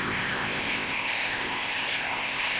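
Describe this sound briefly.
Sr2 electric locomotive and InterCity passenger coaches approaching and passing at speed. A steady high rail tone grows as it nears.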